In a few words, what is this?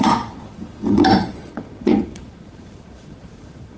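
bench machine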